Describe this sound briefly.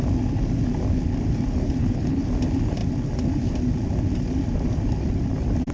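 Steady wind rush on a bike-mounted action camera's microphone, with road-bike tyre and road noise from riding in a bunch of cyclists.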